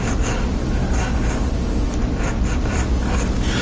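Yellow wooden pencil sketching on drawing paper: a series of short, faint scratchy strokes.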